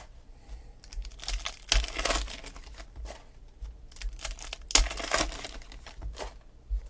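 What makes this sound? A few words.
card pack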